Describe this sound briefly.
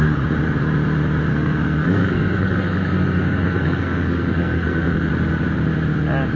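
Suzuki Bandit 650N's carbureted inline-four engine running steadily while riding.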